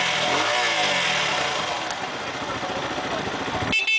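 Kanuni Phantom 180 motorcycle engine running, revved up and back down once in the first second, then running steadily. A click and a short high-pitched beep come right at the end.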